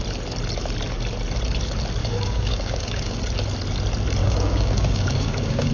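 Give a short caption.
Steady trickle of running water, over a low rumble.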